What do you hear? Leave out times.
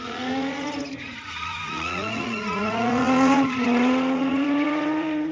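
Sedan drifting.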